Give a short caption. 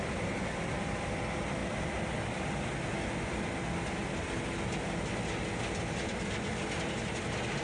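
Kademe 7 m³ truck-mounted road sweeper at work: its machinery runs steadily and loudly with a few held whining tones, while the rotating side brush scrubs grit along the kerb.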